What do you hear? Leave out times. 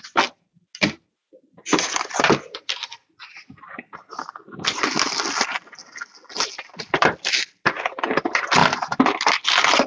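A cardboard hockey-card box being opened and its wrapped card packs handled and torn open.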